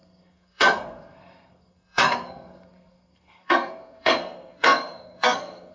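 Sledgehammer striking the truck's steel rear bumper frame six times, each blow ringing briefly. Two blows come about a second and a half apart, then four quicker ones about half a second apart.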